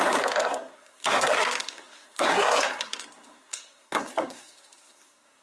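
Hammer blows on a plastic McFarlane Spawn action figure lying on a wooden workbench: three heavy whacks about a second apart, each trailing off briefly. A few lighter knocks follow near the end.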